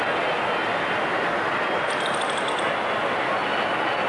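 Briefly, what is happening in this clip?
Steady city ambience.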